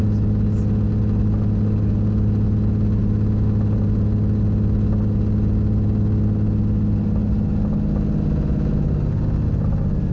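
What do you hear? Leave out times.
Regional train's diesel engine humming steadily, heard from inside the carriage.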